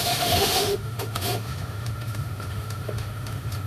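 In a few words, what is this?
nuts and spanner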